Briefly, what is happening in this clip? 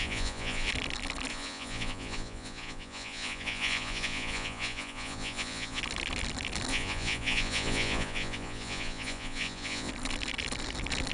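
Car driving along a street, heard from inside through a small dash-mounted camera's microphone.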